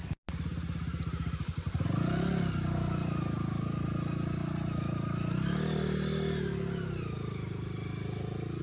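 Dirt bike engine running at a fast, even idle, then revved up about one and a half seconds in and held under throttle, rising again briefly around five and a half seconds in before easing back.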